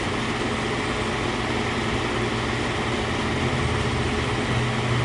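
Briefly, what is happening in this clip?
Steady hum and hiss of a running film projector's motor and fan.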